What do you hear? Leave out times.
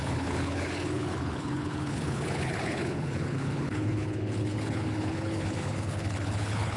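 Lifted mud trucks' engines revving hard as they plough through a mud pit.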